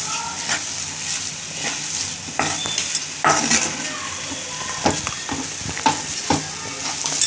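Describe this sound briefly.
Wooden spatula stirring and mixing a soft mashed potato and almond cutlet mixture in a nonstick frying pan, with irregular taps and scrapes against the pan over a faint steady sizzle.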